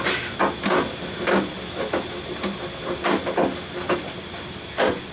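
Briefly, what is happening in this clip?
Sharp, scattered metallic clicks and taps as small anodized thumb screws are handled and fitted into the back of a Dell Inspiron 3650 desktop case.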